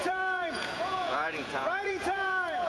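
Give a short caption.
Several voices shouting short calls in a gym, rising-and-falling cries coming one after another and overlapping.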